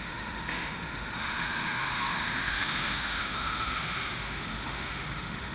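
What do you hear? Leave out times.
Motorized scale-model Crusader tank running, its gearbox whirring and its Friulmodel metal tracks clattering.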